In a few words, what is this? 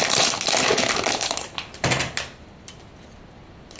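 plastic bag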